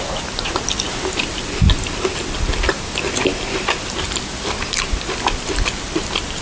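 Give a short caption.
Close-miked chewing and biting of a mouthful of gravy-covered broccoli: quiet scattered mouth clicks and crunches.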